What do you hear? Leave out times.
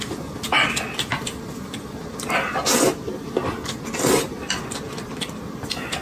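A man eating a plate of noodles: several loud slurps as he sucks up mouthfuls, with chewing and small clicks in between.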